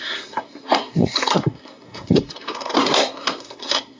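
Plastic front cover of a Senville Aura mini-split wall head being lifted open by hand: a string of irregular plastic clicks and knocks.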